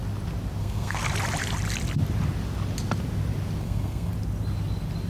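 Fishing gear being handled on the bank: a brief rustle about a second in, then a sharp knock a moment later and a fainter click, over a steady low rumble.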